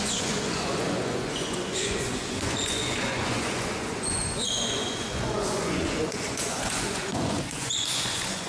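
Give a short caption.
Martial-arts partners' hands and bodies colliding in Wing Tsun self-defence drills: a scattered string of sharp slaps and thuds, echoing in a large hall, with talking throughout.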